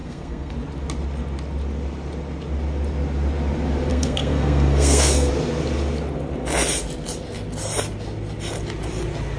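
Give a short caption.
Mukbang eating sounds: rice noodles and broth slurped in from a spoon and chopsticks, with repeated short clicks and clinks of the utensils against a ceramic bowl. A steady low hum runs underneath.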